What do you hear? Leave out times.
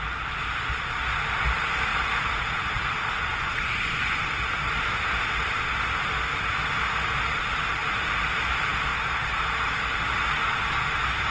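Steady wind rushing over the camera microphone as a speedrider flies fast over the snow, a constant airflow hiss with a low rumble beneath it. One short knock comes late on.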